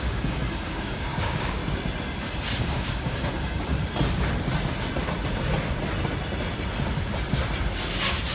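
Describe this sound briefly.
Container freight train passing close by: the steady rumble of its wagons' wheels on the rails, with repeated clickety-clack knocks as the wheels cross the rail joints.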